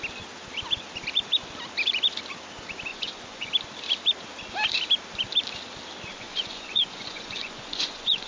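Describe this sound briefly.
Mallard ducklings peeping in the nest: many short, high-pitched peeps in quick runs.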